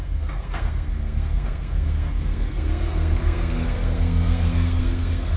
中正路69號, Nanzhuang Township - heavy locomotives
Next to the road, Holiday early morning, Very heavy locomotives on this highway, Binaural recordings, Sony PCM D100+ Soundman OKM II
Nanzhuang Township, Miaoli County, Taiwan, 24 September, 06:07